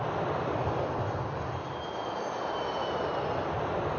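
Four-engine jet airliner's engines running as it comes in to land: a loud, steady rush of noise with a faint high turbine whine that drifts slightly downward in pitch.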